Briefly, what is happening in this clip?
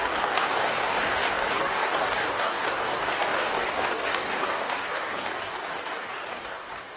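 Crowd applause, many hands clapping together.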